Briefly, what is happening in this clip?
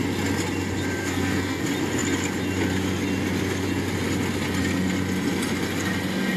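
Kubota DC-70 Plus combine harvester's diesel engine running steadily as it cuts rice through soft, waterlogged ground.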